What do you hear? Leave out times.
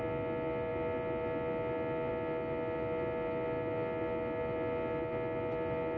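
Jet airliner cabin noise in flight: a steady engine drone with several strong held tones over a constant low rumble.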